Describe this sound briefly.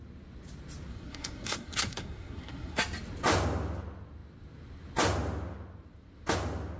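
A string of about eight sharp gunshots, each trailing off in a ringing echo.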